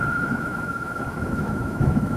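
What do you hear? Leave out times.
A steady high-pitched tone with two short clicks.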